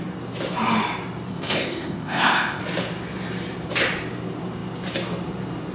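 A woman's sharp breaths and the soft landings of her bare feet on an exercise mat during side-to-side jump hops, about one a second.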